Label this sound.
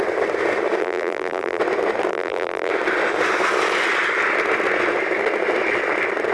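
car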